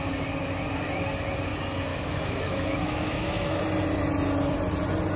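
JCB tracked excavator's diesel engine running steadily under load as it digs and lifts a bucket of earth, growing a little louder about three and a half seconds in.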